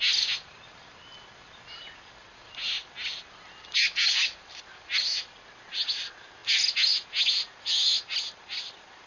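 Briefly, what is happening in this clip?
Bowerbirds calling.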